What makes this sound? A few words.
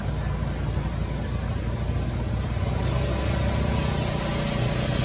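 vehicle engine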